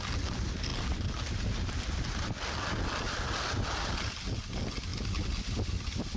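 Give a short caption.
Wind buffeting the camera's microphone in a loud low rumble, over the hiss and scrape of skis sliding across thin snow.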